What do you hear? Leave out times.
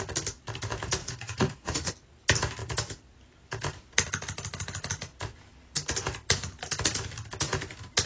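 Fast typing on a computer keyboard.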